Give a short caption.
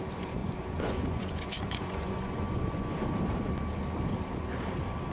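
A boat's motor running steadily under way, with wind buffeting the microphone. A thin steady whine runs through it, and a few light knocks come and go.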